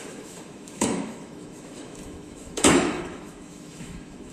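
Packaging of a large cardboard carton being handled and pulled open, with sharp knocks that ring briefly in the room: one about a second in, a louder one near three seconds, and another at the very end.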